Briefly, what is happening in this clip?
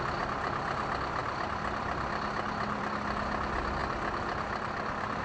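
Scania R620 truck's V8 engine running steadily under load, driving the hook-lift hydraulics with a steady hum as the container is lowered off the truck.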